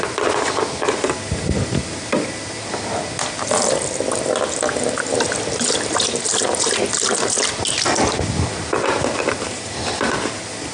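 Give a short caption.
A plastic canister being handled, its cap worked open, and liquid primer poured out, with scattered clicks and knocks of the plastic.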